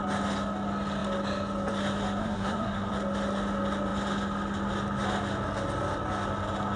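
A steady machine hum of unchanging pitch, like a motor or fan running, with faint rustling of a plastic bag-glove as boiled chicken is torn apart by hand.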